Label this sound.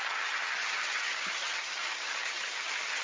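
audience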